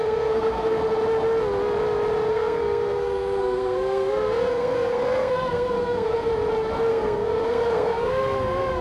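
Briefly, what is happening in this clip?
Walkera Rodeo quadcopter's electric motors and propellers whining loudly, heard close from the drone itself.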